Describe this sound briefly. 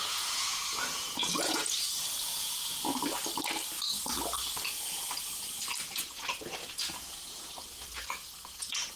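Close-up sipping and slurping of fizzy canned drinks through licorice candy straws, with wet sucking noises and many small sharp mouth clicks.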